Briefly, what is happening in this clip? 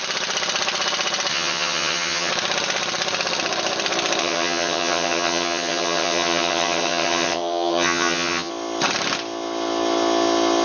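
Impact wrench hammering continuously as it drives the screw of a C-frame press, forcing a rusted U-joint cap out of a driveshaft yoke.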